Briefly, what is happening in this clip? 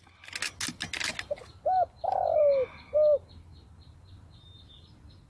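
Spotted doves cooing.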